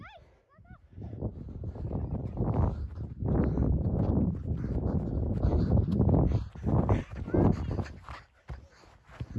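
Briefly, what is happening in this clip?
Wind buffeting the phone microphone and quick rhythmic footfalls on grass as the person holding it runs.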